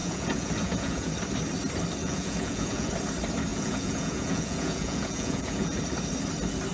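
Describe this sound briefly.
Miniature steam locomotive on 7¼-inch gauge track running steadily, heard from its cab.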